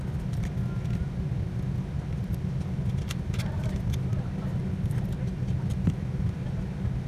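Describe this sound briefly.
Small clicks, taps and scrapes of a smartphone's parts being handled and pried apart, as the battery is levered out with a thin tool, over a steady low hum.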